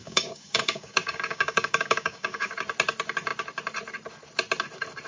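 Dish sponge scrubbing a wet porcelain kitchen sink coated with Comet bleach cleanser powder: quick back-and-forth strokes, several a second, with a slight squeak in them.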